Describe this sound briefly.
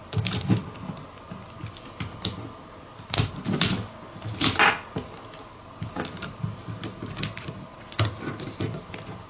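Plastic K'nex rods and connectors clicking and rattling as they are handled and snapped together, in irregular runs of small clicks with a few louder snaps.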